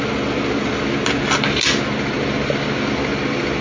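A steady low hum of a fan or air conditioner, with three short clicks of handling noise near the middle; the last and loudest comes a little under two seconds in.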